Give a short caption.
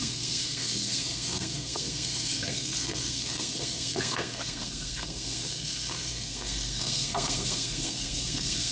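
Metal utensils clinking a few times against a plate.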